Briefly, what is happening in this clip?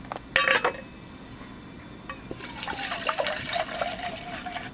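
A few clinks of camping cookware.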